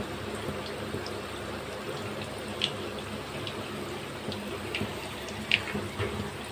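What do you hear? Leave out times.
Hot oil in a kadhai sizzling steadily as egg keema pieces deep-fry, with sharp pops and crackles now and then.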